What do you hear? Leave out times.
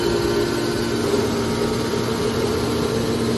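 Hydraulic scrap metal baler's electric motors and hydraulic pumps running: a steady hum with two held tones, swelling louder several times.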